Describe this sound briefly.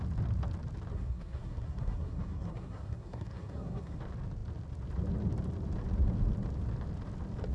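Thunderstorm.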